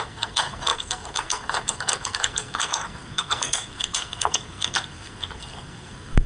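Light, rapid clicks and taps of a gimbal mounting plate being handled and adjusted against a DSLR camera body, followed by one sharp click near the end.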